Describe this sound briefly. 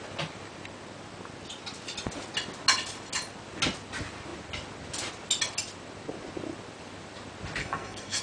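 A small dog and kittens playing on a tile floor: irregular clusters of sharp clicks and light rattles, densest in a few flurries.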